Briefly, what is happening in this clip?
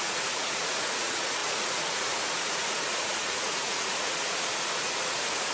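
Loud, steady rush of water, even and unbroken, from torrential rain and floodwater in a street.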